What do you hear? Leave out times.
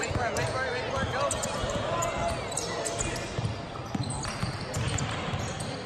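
Basketball bouncing on a hardwood gym floor as it is dribbled, repeated low thumps, with indistinct voices around it.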